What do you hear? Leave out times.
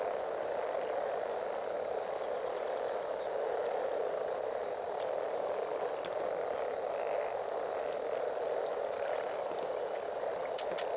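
A mass mating chorus of many frogs calling at once in a spawning pond, their overlapping calls blending into one steady, continuous drone.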